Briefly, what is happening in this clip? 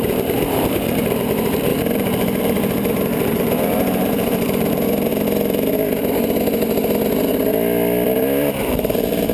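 Dirt bike engine running under way on a trail ride.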